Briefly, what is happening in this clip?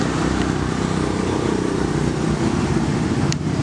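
Road traffic: a motor vehicle's engine running steadily.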